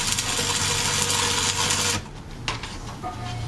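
Electric arc welding: the arc crackles and hisses over a steady low machine hum, then cuts off a little past halfway, leaving only the hum.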